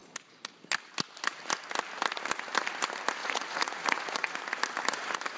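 Audience applauding: a few scattered claps about half a second in quickly swell into full, steady applause. Some loud, sharp claps come from hands right beside the microphone.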